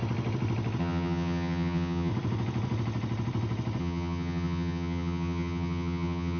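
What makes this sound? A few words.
motorcycle engine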